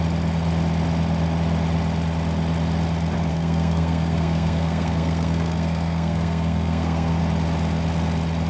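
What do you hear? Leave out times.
Fordson Dexta tractor engine running steadily under load, driving a Jeulin bale chopper off its PTO as the chopper shreds and blows out straw.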